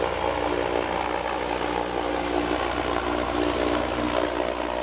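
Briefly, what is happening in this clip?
Propeller engines of a Zeppelin NT airship running steadily as it lifts off and passes low overhead.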